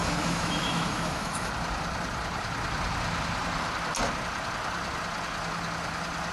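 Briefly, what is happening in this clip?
Diesel dump truck's engine idling.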